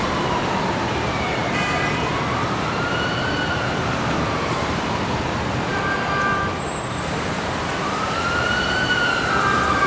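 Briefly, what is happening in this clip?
Emergency vehicle siren in a slow wail.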